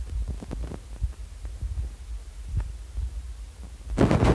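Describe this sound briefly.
Footsteps on a concrete stairway strewn with debris: low thuds over a handling rumble.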